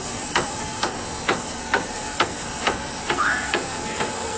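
Volkswagen Amarok steering rack knocking in its worn mounting bushings as the raised front wheel is rocked side to side, a sharp metallic knock about twice a second.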